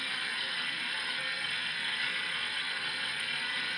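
Car FM radio tuned to 89.5 MHz giving a steady hiss of static: the distant sporadic-E signal has faded into the noise.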